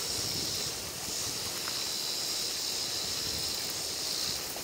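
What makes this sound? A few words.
insects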